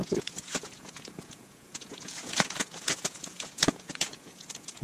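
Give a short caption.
Plastic wrapping crinkling and tearing, with irregular light clicks and knocks as polished aluminium mounting brackets are pulled out of their shrink-wrapped packaging.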